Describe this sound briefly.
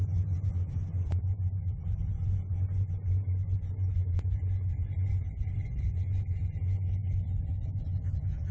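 A 1980 Chevrolet Corvette's V8 engine running with a steady low rumble.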